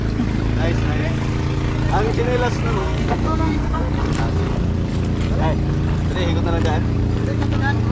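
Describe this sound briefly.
Steady, unbroken drone of a boat engine running close by, with background chatter of people's voices over it.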